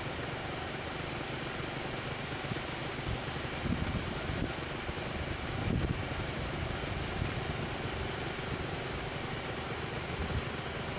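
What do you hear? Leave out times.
Car engines idling steadily in a queue at a closed level crossing.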